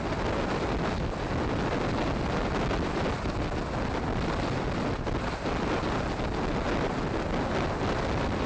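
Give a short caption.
Loud, steady wind rush buffeting the microphone of a camera on a moving motorcycle, mixed with the bike's running and road noise.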